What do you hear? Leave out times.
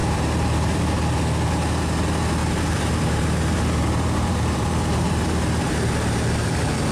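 Cessna 172's piston engine and propeller droning steadily, heard from inside the cabin during the landing approach.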